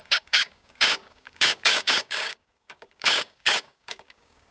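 DeWalt impact driver driving screws through a railing bracket, pulsed in about ten short rattling bursts with brief pauses between them as each screw is run in and snugged tight.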